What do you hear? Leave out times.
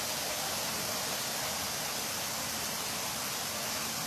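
Steady rush of water pouring from overhead waterfall showers into a spa pool, with the pool water churning below them.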